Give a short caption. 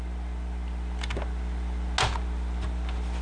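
Handling noises on a workbench as a battery is weighed on a small scale.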